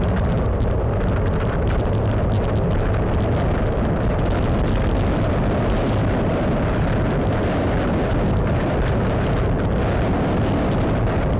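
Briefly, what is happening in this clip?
Loud, steady wind rush buffeting the microphone of a camera on a road bicycle riding at race speed, with a low rumble underneath.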